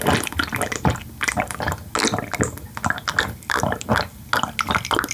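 Close-miked sipping and swallowing of tea from a glass mug: an irregular string of wet sips, gulps and mouth clicks.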